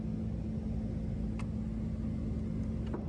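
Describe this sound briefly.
Steady, loud drone of a jet airliner's cabin with a low hum running under it. A few light clicks and taps come through it as the seat's tray table is handled.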